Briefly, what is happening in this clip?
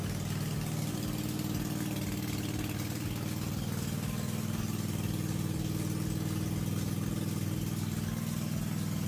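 Cub Cadet RZT-50 zero-turn mower engine running steadily.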